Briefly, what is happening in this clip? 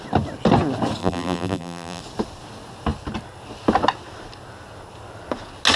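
A string of irregular knocks, bumps and short scrapes, as of things being handled and moved by hand.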